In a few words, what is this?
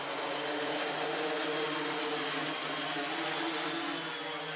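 quadcopter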